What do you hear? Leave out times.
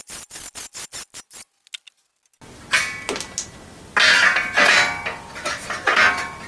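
Steel angle iron clanking and knocking against the square steel tubing of a frame as it is worked down into a cut notch.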